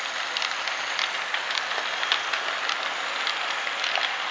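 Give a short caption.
Model railway freight train of Network Rail IOA wagons rolling along the track: a steady light hiss of wheels on rail with many small, irregular clicks.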